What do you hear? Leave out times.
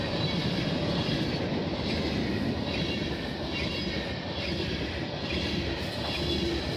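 Freight cars of a passing mixed manifest train rolling by at speed: steel wheels clack over the rail joints, with a steady high wheel squeal above the rolling noise.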